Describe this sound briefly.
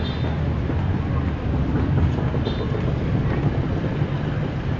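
Busy street ambience: a steady rumble of traffic engines, with passers-by talking in the background.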